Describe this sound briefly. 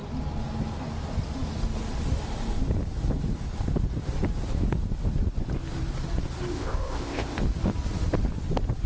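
Wind buffeting the camcorder microphone: a loud, continuous low rumble with gusty fluctuations.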